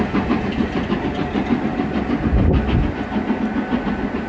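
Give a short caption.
Passenger train with Class 47 diesel locomotive 47802 on the rear pulling away, its wheels clattering rhythmically over the track and slowly fading.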